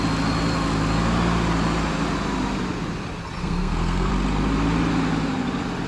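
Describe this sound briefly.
JCB 3DX backhoe loader's diesel engine running under load.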